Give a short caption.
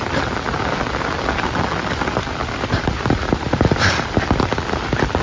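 Rain falling steadily on hard surfaces.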